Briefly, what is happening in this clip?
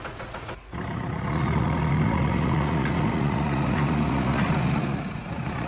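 Motor vehicle engine sounds in several abruptly changing segments.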